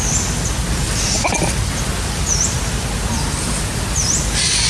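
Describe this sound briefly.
Outdoor ambience.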